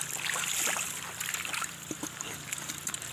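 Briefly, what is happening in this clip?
Shallow seawater splashing and sloshing as feet wade through it, with irregular small splashes and drips.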